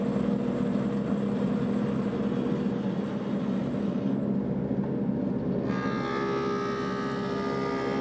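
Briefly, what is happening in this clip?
Woodmaster thickness planer with a helical cutterhead running steadily with its dust collector, a steady machine hum with a high whine on top.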